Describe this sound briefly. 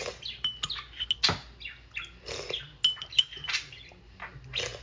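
Close-up mukbang eating.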